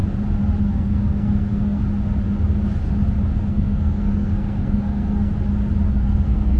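Tram running, heard from inside the passenger cabin: a steady electric hum over a low rumble from the wheels and running gear, the rumble growing slightly louder near the end.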